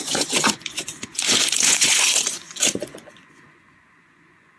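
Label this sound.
plastic wrap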